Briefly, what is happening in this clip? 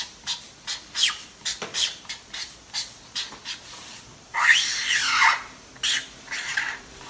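Marker pen writing on a flip board: a quick, irregular run of short squeaky strokes.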